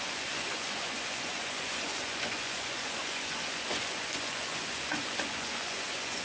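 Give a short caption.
Steady hiss of outdoor forest ambience with a faint high whine.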